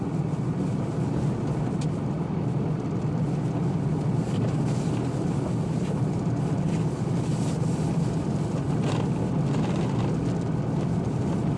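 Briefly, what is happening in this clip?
A car driving along a gravel road: steady engine hum with tyre and road noise.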